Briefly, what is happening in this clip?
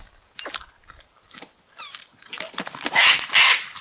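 Sulphur-crested cockatoos cracking seed with scattered crunches and clicks.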